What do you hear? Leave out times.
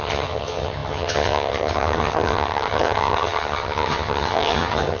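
Plastic wheels of a three-wheeled children's kick scooter rolling over a tiled floor.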